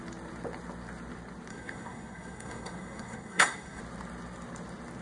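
Eggs frying on the hot nonstick plate of an electric sandwich grill: a steady, soft sizzle full of fine crackling ticks. A single sharp click sounds about three and a half seconds in.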